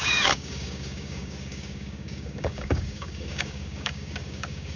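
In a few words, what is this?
power drill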